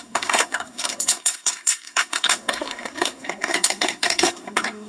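Quick, uneven metallic clicks and clanks as a jet ski engine's cylinder is worked loose and lifted off its crankcase.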